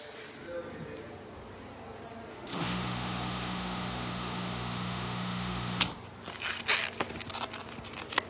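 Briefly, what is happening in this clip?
A sharp click.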